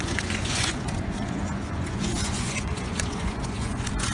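Foil sandwich wrapper being opened and handled, crinkling and crackling with scattered scrapes, over a steady low rumble.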